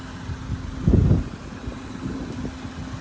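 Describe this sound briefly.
Wind buffeting the microphone in rough low rumbles over a steady low hum that drops out and returns.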